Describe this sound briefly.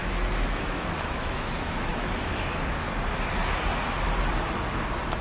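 Steady city street traffic noise: cars running along a busy avenue, with a heavy low rumble.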